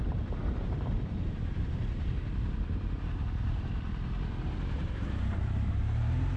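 Motorcycle engine running as the bike rides along a rough dirt and gravel track, heard from the rider's seat as a dense low rumble mixed with tyre and ride noise. The engine note turns steadier and slightly louder in the last couple of seconds.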